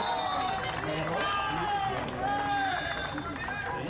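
Several people's voices talking and calling out over one another, with no clear words.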